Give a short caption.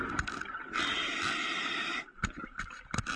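A diver breathing underwater from a surface compressor's air line.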